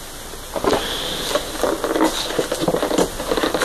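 Handling of a cardboard-and-plastic toy box: scattered faint clicks and rustles, the sharpest about a second in.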